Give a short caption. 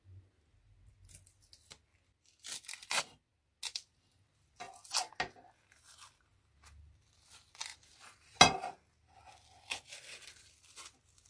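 Protective film being peeled off a steel scissor blade by gloved hands: irregular tearing and crinkling. A few sharp clicks and knocks come from the metal scissors being handled.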